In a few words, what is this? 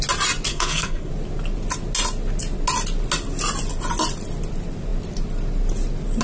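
spoon on plate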